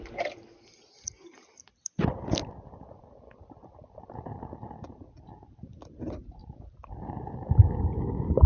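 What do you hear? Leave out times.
Pool water sloshing and muffled underwater rumbling as a handheld radio is held submerged, in uneven stretches.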